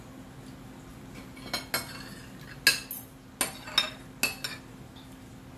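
Metal fork and spoon clinking and scraping against a plate: about eight sharp clinks with brief ringing, in quick clusters between about one and a half and four and a half seconds in.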